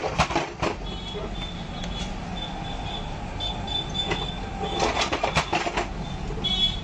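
Busy street-stall ambience: a steady rumble of passing traffic, with two short bursts of clattering from work at the stall, one right at the start and one about four and a half seconds in.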